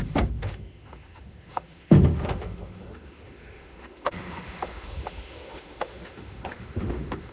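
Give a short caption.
A run of sharp knocks and thuds from a bag being carried and a metal gate being handled, with rumbling handling noise from the moving phone.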